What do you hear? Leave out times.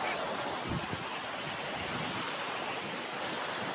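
Surf washing on a sandy beach, with wind buffeting the phone's microphone in a few low gusts.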